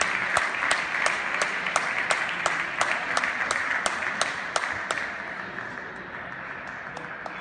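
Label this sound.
applause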